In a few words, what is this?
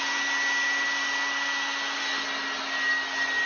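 vacuum cleaner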